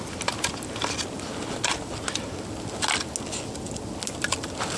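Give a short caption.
Hatchet splitting firewood into kindling on a log.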